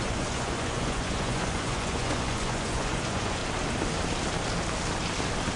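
Shower running: a steady hiss of spraying water.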